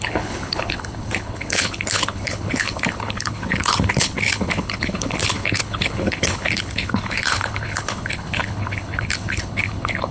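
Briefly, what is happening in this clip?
A Shih Tzu biting and chewing a dried pollock treat.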